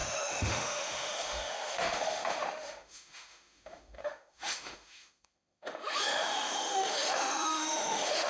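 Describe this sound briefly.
Friction-flywheel motor of a toy car whirring as the car is pushed along, with a small plastic noisemaker on the flywheel rattling against it to give a buzzing, engine-like noise, made louder by the plastic body shell. Two runs.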